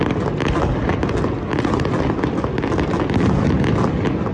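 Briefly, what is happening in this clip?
Fireworks display: a dense, unbroken run of rapid bangs and pops.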